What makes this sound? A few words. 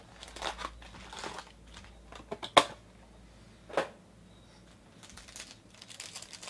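card pack wrapper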